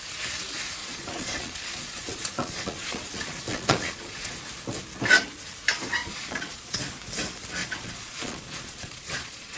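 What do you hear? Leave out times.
Fried rice sizzling in a hot wok while a spatula stirs and turns it, with scattered sharp knocks and scrapes of the spatula against the pan.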